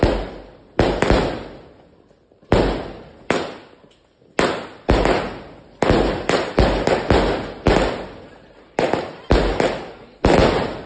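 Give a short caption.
A 138-shot consumer firework cake firing: a fast, continuous volley of launches and bursts popping in quick succession.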